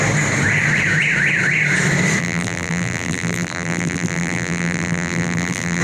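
Metal lathe running with a steady mechanical hum. About a second in, a warbling tone sweeps up and down about four times over roughly a second.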